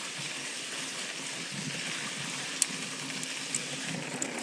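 Mountain bike tyres rolling fast over loose, dusty dirt, a steady gritty rushing noise, with a few sharp clicks from the bike.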